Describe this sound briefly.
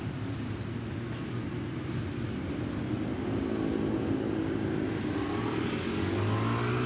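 Motor traffic: motorcycle and car engines running steadily as a continuous rumble.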